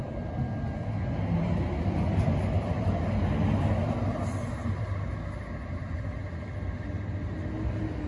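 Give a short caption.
Sheffield Supertram tram running along the track.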